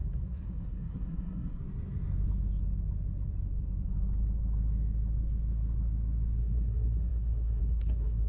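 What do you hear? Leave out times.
LBZ Duramax 6.6-litre V8 turbodiesel idling with a steady low rumble, just fitted with a new turbocharger.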